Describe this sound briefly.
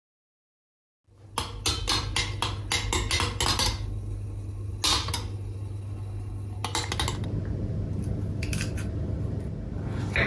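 Kitchen knife cutting strawberries on a bamboo cutting board.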